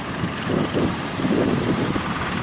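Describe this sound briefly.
Steady rush of breaking surf and wind, with the engines of motorized fishing boats running under it as a faint steady whine.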